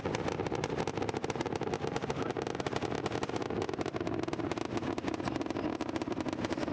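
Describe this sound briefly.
SpaceX Starship's Super Heavy booster, its 33 Raptor engines firing during ascent, heard from far off as a loud, continuous rumble thick with crackle.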